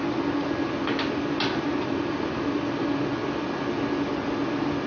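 Cooling fans of switched-on inverter welding machines running with a steady hum. A few light clicks come about a second to one and a half seconds in.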